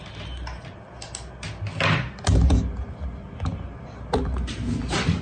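Handling noise: a few scattered knocks and clicks of hard objects being moved about. The sharpest and loudest click comes about two seconds in.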